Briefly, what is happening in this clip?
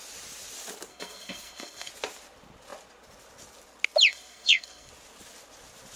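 Plastic wrapping and foam packaging being handled, with scattered crinkles and taps.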